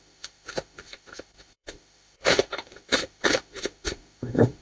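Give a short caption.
Tarot cards being shuffled by hand: a run of soft, irregular card flicks and clicks.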